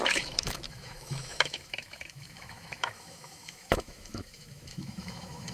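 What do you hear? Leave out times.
Scuba diver's exhaled breath bubbling out of the regulator, heard underwater.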